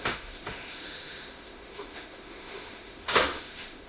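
A few faint taps of a chef's knife on a wooden end-grain cutting board as cooked potatoes are cut, then one sharper knock with a brief high metallic ring about three seconds in as the knife meets the board.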